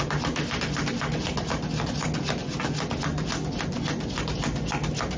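A tarot deck being shuffled by hand: a fast, uneven run of soft card clicks.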